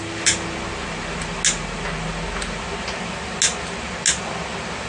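Sharp plastic clicks from a butane gas soldering pen being worked by hand: four distinct clicks at uneven intervals, with a couple of fainter ticks between them.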